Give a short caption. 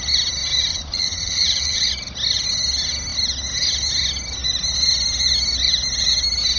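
Crickets chirping in a steady, rhythmic chorus, over a low steady rumble.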